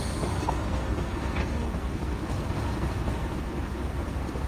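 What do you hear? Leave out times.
Diesel shunting locomotive's engine running with a steady low rumble as it eases up to a carriage.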